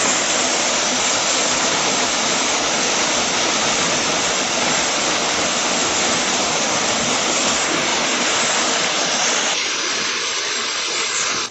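Small waterfall's thin streams splashing into a shallow rock pool: a steady rush of falling water. It falls away sharply near the end, leaving a much quieter background.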